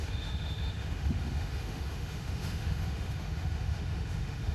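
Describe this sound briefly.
Steady low rumble of a car idling, heard from inside the cabin while standing in traffic.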